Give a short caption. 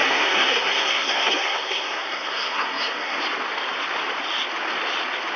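Zebras wading across a shallow river, their legs splashing steadily through the water.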